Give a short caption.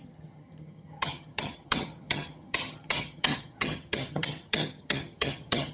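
A hammer tapping a steel tube set over the armature shaft, driving the plastic cooling fan down onto the angle grinder's armature.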